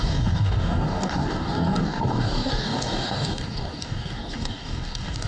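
Muffled underwater sound picked up through a camera housing: low rumbling water noise and gurgling of divers' exhaled bubbles, loudest about half a second in, with scattered faint clicks.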